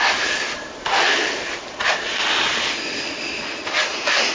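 Tangle Teezer detangling brush drawn through wet hair in repeated short strokes, each a soft scratchy rustle, about one a second and coming quicker near the end.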